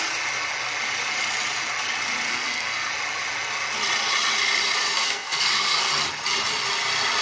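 Wood lathe running with a hand-held turning chisel cutting a spinning wooden baluster: a steady motor hum under the hiss of the cut. It gets louder about halfway through and drops out briefly twice near the end.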